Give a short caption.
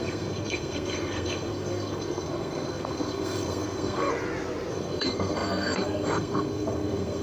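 Ceramic coffee cup set down onto its saucer.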